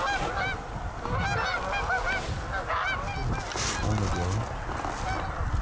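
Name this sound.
goose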